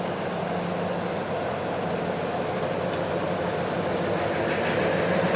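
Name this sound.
diesel locomotive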